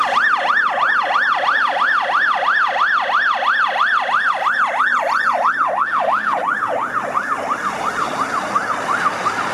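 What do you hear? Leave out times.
Police car siren on a BMW 330d patrol car: it winds up in one rising wail.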